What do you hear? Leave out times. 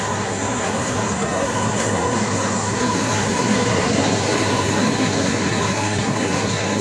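Two passenger trains passing each other on adjacent tracks, heard from an open coach window: a loud, steady rush and rumble of wheels and coaches.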